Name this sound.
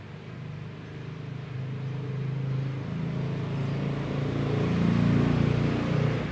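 vehicle engine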